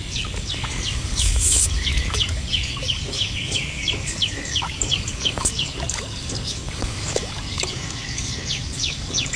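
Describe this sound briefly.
Fish feeding at the water's surface, taking floating food with scattered small pops and slurps, over a steady background of rapid rhythmic chirping.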